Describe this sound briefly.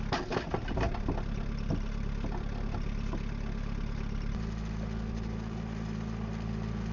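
An engine running steadily.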